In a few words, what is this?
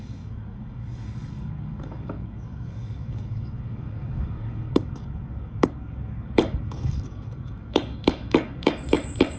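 metal on wood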